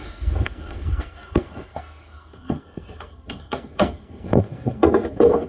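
Car bonnet being propped open: scattered clicks and knocks of the metal bonnet prop rod being handled and seated in its hole in the bonnet, with a sharp knock about one and a half seconds in and several more near the end.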